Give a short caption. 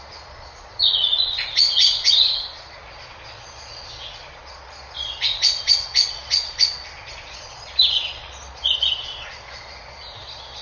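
Songbirds singing and calling, with short chirps and fast rattling trills.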